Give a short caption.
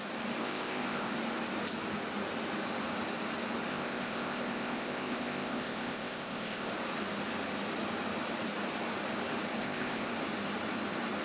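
Spray polyurethane foam gun hissing steadily as foam is sprayed into wall cavities, over a steady machine hum.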